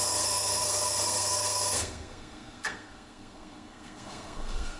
Sound effects > Objects / House appliances
Coffee Machine, cup rinse, boiler hum, steam wand purge
Coffee machine, steam wand purge, cup set on grill, Hot water running, boiler humming, cup empty down drain. Own recording Zoom H1n.
barista, brewing, cafe, coffee, espresso, maker